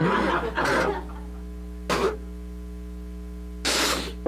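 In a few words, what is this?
laughter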